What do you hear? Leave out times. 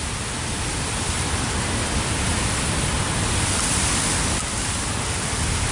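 Wind buffeting the microphone outdoors: a steady rumbling hiss, with about three sharp clicks.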